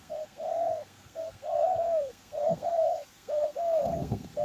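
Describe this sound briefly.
Spotted doves cooing.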